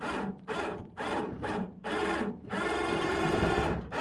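12-volt electric winch on a truck-mounted crane running in short stop-start bursts, with one longer run of over a second past the middle, as it hoists a load.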